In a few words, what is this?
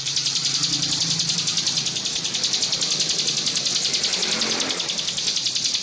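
prinia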